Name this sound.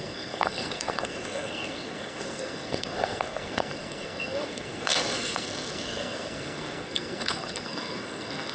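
camera handling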